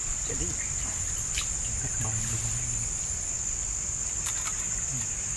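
Steady, high-pitched chorus of insects in tropical vegetation, running unbroken. A few faint sharp clicks of a knife on a board come through, about one and a half seconds in and again near the end.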